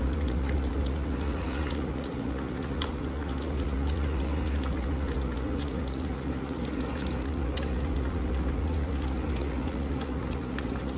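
A cat licking and chewing wet food from a small plastic cup: many small, irregular wet clicks and smacks, over a steady low hum.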